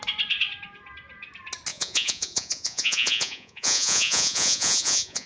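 Caged yellow-vented bulbul (cucak trucukan) singing a fast, chattering run of notes, loudest for about a second around three and a half seconds in.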